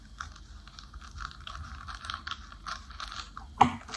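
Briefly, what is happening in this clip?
Scissors snipping through a plastic courier mailer bag, with the plastic crinkling under the hands: a dense run of short irregular clicks and crackles.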